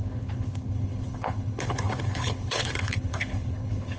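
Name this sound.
cutting plates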